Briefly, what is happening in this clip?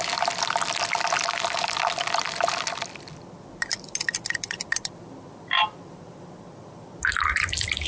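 Close-up handling of small plastic lipstick-tube parts.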